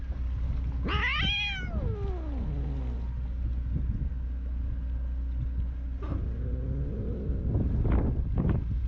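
A cat meowing: one long meow about a second in, rising and then falling in pitch, and a softer, lower meow about six seconds in. A steady low rumble runs beneath.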